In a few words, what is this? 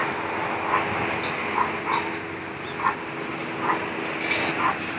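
dog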